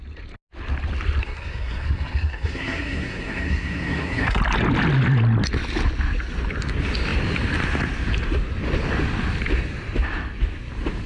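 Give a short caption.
Ocean water rushing and splashing right at the microphone as a surfer paddles into and rides a small wave through the barrel into whitewater, with wind buffeting the microphone as a low rumble.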